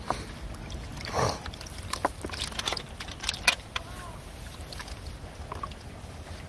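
Scattered clicks and rustles of a wet mesh hand net on a wire hoop being handled, with small fish dropped into a plastic basin and a short splash about a second in.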